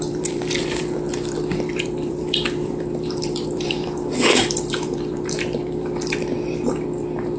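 Eating by hand: soft sticky squishes and small clicks as a piece of fufu is pinched off and dipped in stew, then one short, loud mouth sound a little under four and a half seconds in as the morsel goes into the mouth. A steady low hum runs underneath.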